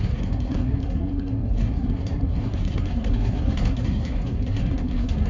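Interior of a single-deck bus on the move: the engine runs with a steady low rumble and hum, and fittings rattle and click throughout.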